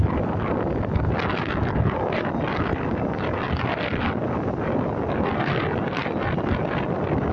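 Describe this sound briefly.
Wind rushing over the microphone of a camera held out by a rider on a moving motorbike, with vehicle noise underneath.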